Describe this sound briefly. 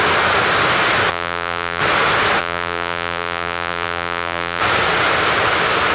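Steady rain falling, an even noise without breaks or distinct drops.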